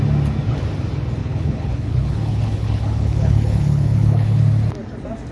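A motor vehicle engine running with a steady low hum amid street noise, cut off abruptly about four and a half seconds in.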